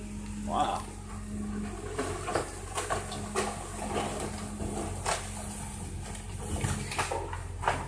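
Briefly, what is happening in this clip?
Diesel engine of a Link-Belt hydraulic excavator running steadily while its bucket tears into a wooden house, with wood splintering and cracking in many sharp cracks.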